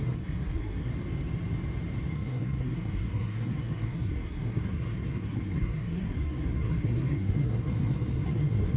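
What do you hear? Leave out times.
Boeing 777-300ER's GE90-115B turbofan engines heard from the cabin, first as a steady rumble with a faint whine.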